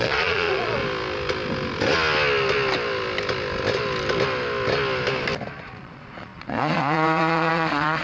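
Motocross bike engines revving over and over, each rev falling away in pitch, with a few sharp clicks. After a short lull about six seconds in comes a louder, steady engine note lasting just over a second.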